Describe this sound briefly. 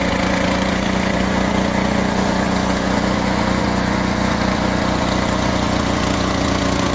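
Frontier OS23 portable band sawmill running steadily, its small gasoline engine driving the band blade through a log.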